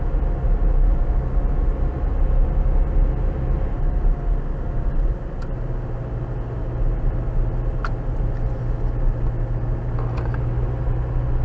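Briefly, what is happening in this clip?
Car driving, heard from inside the cabin through a windscreen dashcam's microphone: a steady deep rumble of road and engine noise, with a faint engine hum that drifts a little in pitch as speed changes.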